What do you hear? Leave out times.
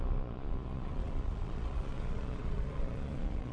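Tractor engine running steadily at road speed, heard from inside the cab.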